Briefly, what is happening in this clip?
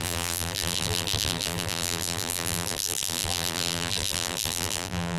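Gloved hands handling an engine wiring harness and its plastic connectors: scattered small plastic clicks and rattles.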